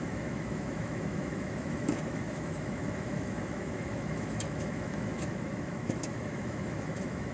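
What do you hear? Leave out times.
Steady cabin noise of a car running as it pulls away from the kerb, heard from inside.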